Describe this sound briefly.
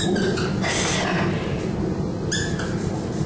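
Dry-erase marker writing on a whiteboard.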